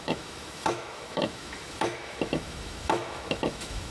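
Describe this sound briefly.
Claw hammer driving a carved wooden dowel into a peg hole through a log joint. A quick run of about five blows opens.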